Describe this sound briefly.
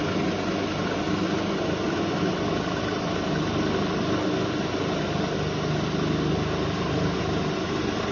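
Search helicopter flying low overhead.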